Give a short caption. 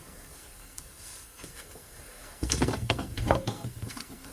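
Small metal clicks and scrapes as a replacement extractor and a dental pick are worked into the bolt of a Remington Model 58 shotgun.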